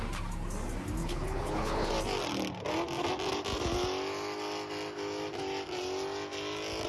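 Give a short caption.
Cars doing burnouts and donuts: high-revving engines rising and falling in pitch as the throttle is worked, over the screech and hiss of spinning tyres.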